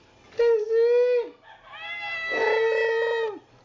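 A young cat meowing twice, the first call short and the second longer, about a second and a half.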